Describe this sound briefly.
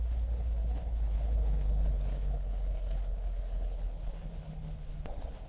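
Steady low rumble of wind buffeting the microphone.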